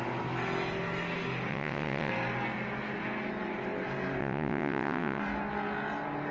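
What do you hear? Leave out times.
Mini stock race cars' engines running on the oval track, several at once.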